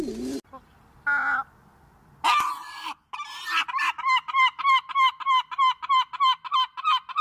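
Feral pigeons cooing, cut off less than half a second in, then a blue-winged kookaburra calling: a few harsh calls, then a fast cackling run of repeated notes, about three a second.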